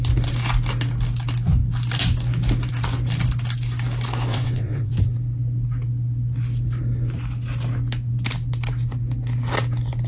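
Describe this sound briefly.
A thin plastic penny sleeve rustling and crinkling as a trading card is handled and slid into it, with scattered small clicks and taps.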